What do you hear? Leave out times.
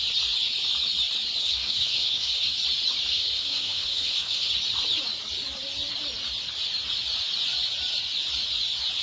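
Hundreds of young native (village-breed) chicks peeping all at once, a dense, continuous high-pitched chorus.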